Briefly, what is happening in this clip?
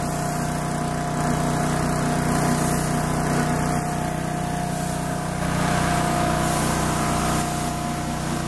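Compressed-air gravity-feed spray gun hissing as it sprays a clear coating onto painted steel.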